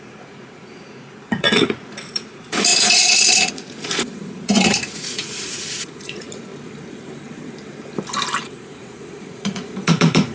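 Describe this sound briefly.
Kitchen handling sounds: a metal spoon clinking against glass jars and a plastic blender cup, with two short bursts of pouring.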